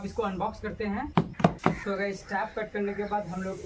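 A man talking, with two sharp knocks about one and a half seconds in, from hands striking the cardboard bicycle box.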